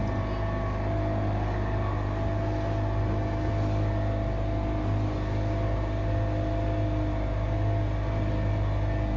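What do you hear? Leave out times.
Motorboat engine running at a steady cruising speed, heard on board as a constant drone with no change in pitch.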